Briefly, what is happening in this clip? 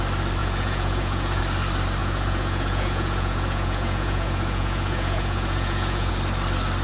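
A small engine idling steadily, a low even drone that neither rises nor falls.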